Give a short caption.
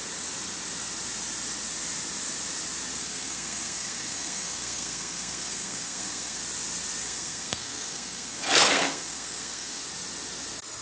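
Steady hiss of a pot of tulingan fish soup simmering on the stove.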